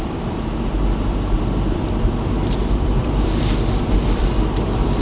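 Car driving slowly at about 35 km/h, heard from inside the cabin: a steady low rumble of engine and road noise, with a brief rise in high hiss a little past halfway.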